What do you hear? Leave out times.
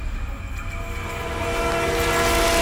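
An approaching train.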